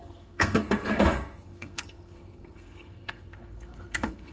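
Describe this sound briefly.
Intermittent clicks, knocks and metallic clatter of boiler parts being handled while a replacement fan is fitted into a Baxi boiler, over a faint steady hum.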